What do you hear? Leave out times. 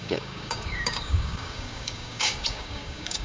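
Sharp metallic clicks and taps of small steel parts being fitted into a motorcycle engine's aluminium crankcase. The clicks come singly.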